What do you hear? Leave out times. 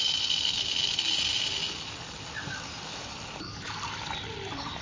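Water poured from a jug onto dry red lentils in a clay bowl.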